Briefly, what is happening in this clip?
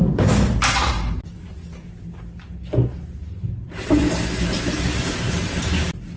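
Kitchen sounds.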